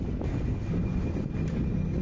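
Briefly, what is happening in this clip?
Wind rumble on the microphone of a moving bicycle, mixed with city traffic, steady throughout.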